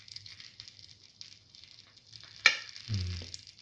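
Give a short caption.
Hot oil in a cavity fritter pan sizzling faintly around a small test drop of lentil batter, a sign that the oil is hot enough to fry.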